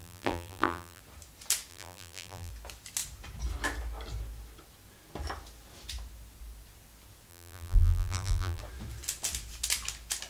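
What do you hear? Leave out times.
Wooden sticks and hand tools handled on a wooden tabletop: a scattered series of knocks and clatters as pieces are picked up and set down.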